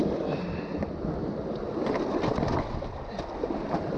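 Surf washing over shoreline rocks, broken by a run of clattering knocks and scrapes on the rocks as a freshly landed Atlantic bonito is hauled up out of the water.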